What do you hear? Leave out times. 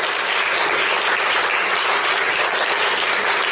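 Audience applauding, a dense, steady clapping held at an even level throughout.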